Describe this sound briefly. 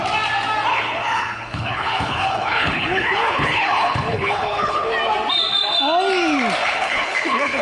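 A basketball being dribbled and bouncing on an indoor court, with players and spectators talking throughout.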